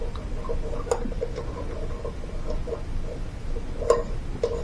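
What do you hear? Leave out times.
Small screws being started by hand into an aluminum timing cover: faint, fast light metal ticking.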